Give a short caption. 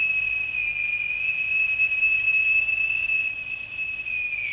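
Factory whistle blowing the six o'clock end-of-work signal.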